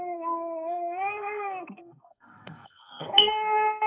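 A baby crying in long, steady whines: one held cry that fades out about two seconds in, then a second, shorter cry near the end. The baby is upset.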